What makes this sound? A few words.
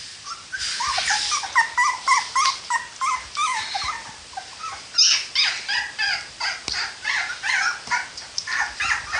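puppy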